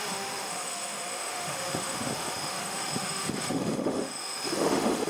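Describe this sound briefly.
DJI Phantom quadcopter hovering close by: the steady whine of its four electric motors and propellers, its pitch wavering as the drone holds its position against the wind.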